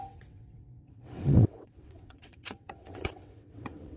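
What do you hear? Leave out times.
An air rifle shot at a squirrel: a sharp crack with a short metallic ring, over a steady low rumble.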